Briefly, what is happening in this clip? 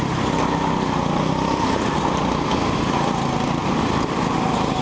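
A go-kart engine heard from on board, revving continuously as the kart laps the track, its pitch rising and falling with the throttle through the corners.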